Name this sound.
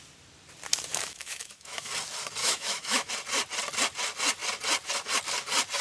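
hand saw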